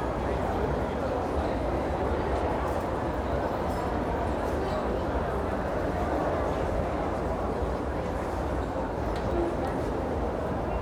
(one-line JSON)
{"title": "Alexa shopping mall, Grunerstraße, Berlin, Germany - Alexa shopping mall, one bong, security 'no photos'", "date": "2013-05-10 14:12:00", "latitude": "52.52", "longitude": "13.42", "altitude": "38", "timezone": "Europe/Berlin"}